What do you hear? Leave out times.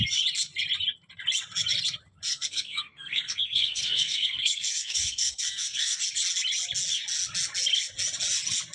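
A flock of budgerigars chattering and warbling, a dense, continuous twittering with only a few brief pauses.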